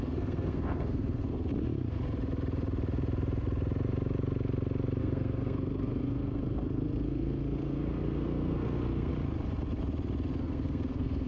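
Dirt bike engine running steadily while riding along, its pitch rising and falling a little with the throttle.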